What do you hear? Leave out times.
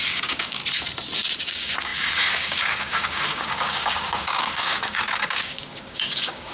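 Scissors snipping through red paper in a run of short, uneven cuts around a traced circle, with the paper rustling as it is turned.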